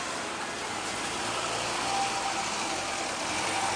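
Road traffic on a city street: a steady wash of car engine and tyre noise with a low hum.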